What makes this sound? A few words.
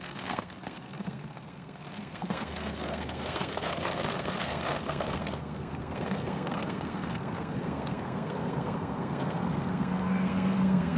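foil balloon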